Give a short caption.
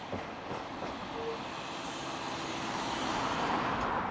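Freight train of covered hopper wagons running past.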